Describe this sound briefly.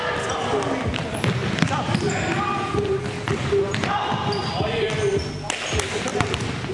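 Basketball game on a hardwood gym floor: the ball dribbled and bouncing, with players' voices calling out on court.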